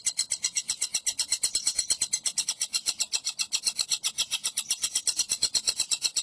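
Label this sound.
kingfisher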